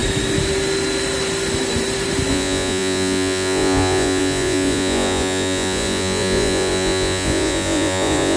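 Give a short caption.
Machinery running steadily: a constant hum with a thin, high, steady whine over it.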